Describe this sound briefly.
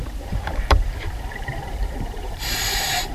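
Scuba diver breathing through a regulator underwater, heard through a camera housing.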